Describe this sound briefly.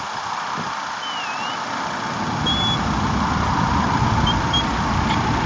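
Wind rumbling on the microphone.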